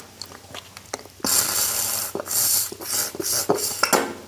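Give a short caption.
A person chewing and biting mouthfuls of mutton curry, rice and meat eaten by hand, close to the microphone. There are irregular mouth smacks and occasional crunches of fried papad.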